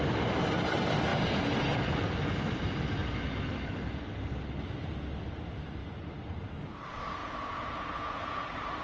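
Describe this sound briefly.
A passing train: a loud, steady rumble with the clickety-clack of wheels on the rails.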